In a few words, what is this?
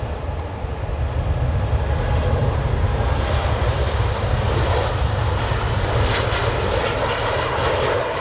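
jet airliner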